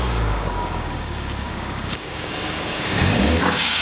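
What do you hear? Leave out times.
Ford Focus ST's turbocharged 2.0-litre four-cylinder running through a Milltek cat-back exhaust.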